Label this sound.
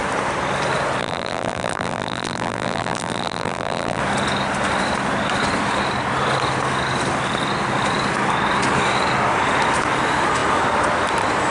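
cricket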